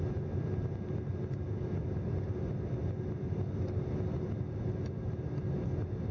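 Airbus A319 jet engines at climb power, heard inside the cabin by the wing: a loud, steady rumble with a steady hum over it.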